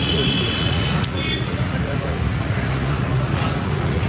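Steady road traffic noise with indistinct voices mixed in. A thin high tone sounds at the start and briefly again about one and a half seconds in.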